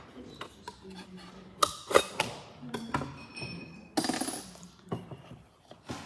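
A few sharp clicks and knocks, with a short scraping rustle about four seconds in, as a picture frame's black backing board is handled and laid into a wooden frame on a tabletop, and small metal framing tools clink against the table.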